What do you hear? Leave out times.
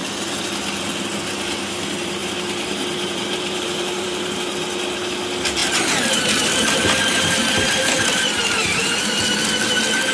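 Parkside PWH 2800 B2 electric roller shredder running with a steady motor hum.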